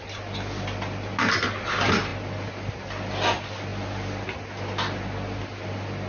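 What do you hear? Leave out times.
A few short clicks and rustles of a small TV circuit board and soldering tools being handled.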